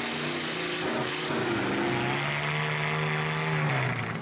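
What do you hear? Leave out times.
Small 4x4 mud truck's engine revving hard as the truck churns through mud, its pitch climbing and falling again and again with the throttle.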